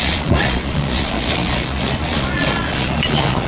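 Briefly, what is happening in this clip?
Lint roller rolled and rubbed over a pillow and bedding: soft rustling of fabric, with a few sharp clicks and taps.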